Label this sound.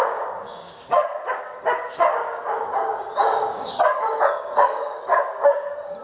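dog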